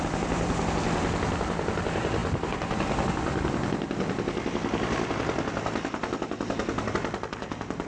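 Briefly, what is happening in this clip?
Firefighting helicopter's rotor blades beating in a fast, steady chop, mixed with the steady running of a fire engine's pump engine.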